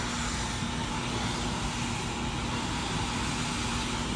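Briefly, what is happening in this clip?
Handheld hair dryer running steadily, a constant rush of blown air over a low motor hum, as hair is blow-dried over a round brush.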